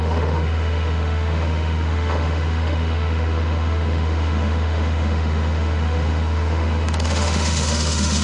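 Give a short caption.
Kioti DK40se tractor's diesel engine running steadily, driving a Woodland Mills WG24 PTO stump grinder.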